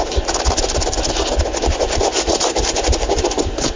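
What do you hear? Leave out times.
A coin scratching the coating off a paper scratch-off lottery ticket: faint, irregular rapid scraping.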